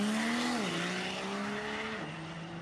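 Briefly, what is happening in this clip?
Diesel drag-racing Dodge Ram pickup launching and pulling hard down the strip.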